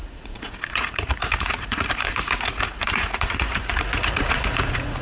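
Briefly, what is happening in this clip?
Typing on a computer keyboard.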